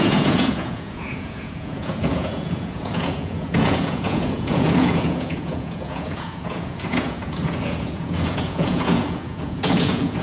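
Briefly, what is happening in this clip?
Automatic sectional side-sliding garage door closing. The panels run along the track with an uneven rumble and a string of sharp clunks.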